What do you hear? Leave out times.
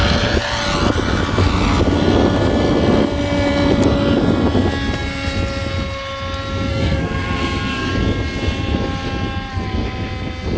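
Electric RC model jet in flight, its 2212 brushless motor and pusher propeller giving a steady multi-toned whine.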